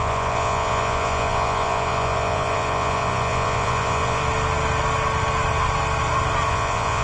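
Motorboat engine running steadily under way, with water rushing along the hull. The sound cuts off suddenly near the end.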